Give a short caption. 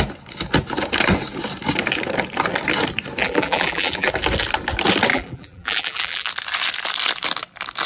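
Hands pressing and punching open a perforated cardboard door on a toy countdown calendar, with scraping and snapping cardboard and dense clicks.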